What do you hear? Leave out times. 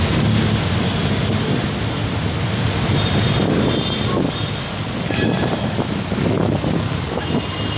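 Steady traffic noise from a congested city road.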